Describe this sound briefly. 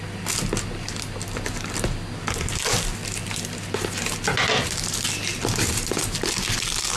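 Plastic shrink-wrap being peeled and torn off a cardboard power supply box.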